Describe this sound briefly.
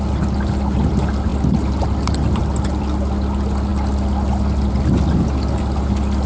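Cat crunching dry kibble from a tray: small, irregular crunches over a steady low mechanical hum.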